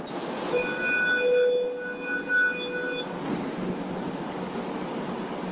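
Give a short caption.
Tram running on street rails, heard from inside the car as a steady rumble.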